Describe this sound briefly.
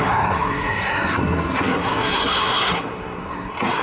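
Air-cooled V4 engine of a ZAZ-968M Zaporozhets being started.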